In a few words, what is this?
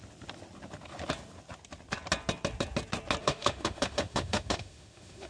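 paper bag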